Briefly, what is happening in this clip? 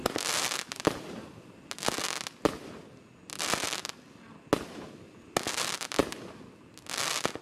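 A Klasek 'Pirati' 25-shot, 30 mm firework battery firing.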